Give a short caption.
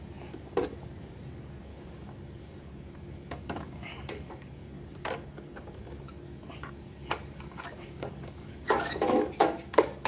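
Scattered knocks and clatters of a plastic induction cooktop being handled, turned over and set down.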